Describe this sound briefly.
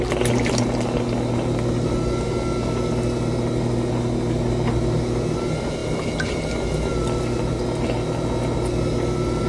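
Electric pottery wheel running with a steady hum and a faint wavering whine, while wet clay and slurry swish under the hands as the clay is centered and coned up.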